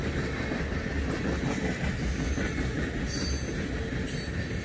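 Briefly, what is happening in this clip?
A train's cars rolling past at a steady pace: a continuous rumble of steel wheels on rail with clicking over the rail joints and a faint, thin wheel squeal.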